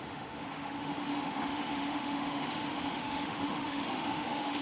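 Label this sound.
machine hum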